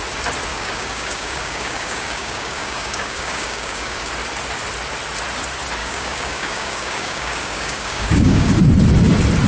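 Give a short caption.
Rain falling steadily, an even hiss of drops.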